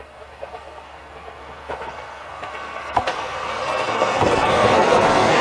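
JNR diesel railcar train approaching and passing close by. Its running noise builds steadily to a loud rush, with sharp clicks of the wheels over the rail joints as it nears.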